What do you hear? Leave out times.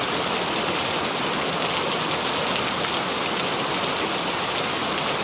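Steady rain: a dense, even patter of raindrops with no breaks or changes.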